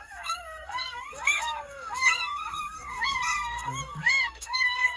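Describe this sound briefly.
A litter of newborn Jindo puppies crying and squealing without pause, many thin, high, wavering cries overlapping one another.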